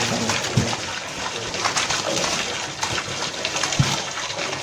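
Water splashing and sloshing in a shallow tarp-lined shrimp tank as the shrimp are handled, with two dull knocks, one about a second in and a louder one about four seconds in.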